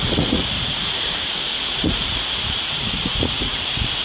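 Wind rumbling on a handheld camera's microphone, with a few soft thumps from footsteps on grass and leaf litter.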